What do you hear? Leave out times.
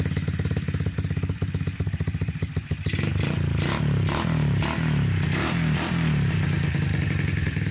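Bajaj motorcycle's single-cylinder four-stroke engine, fitted with a 24 mm carburetor and an aftermarket slip-on muffler, running steadily with a fast, even exhaust beat and some mechanical clatter. It is holding its idle without stalling, now that the air screw is set at two and a half turns and the idle raised.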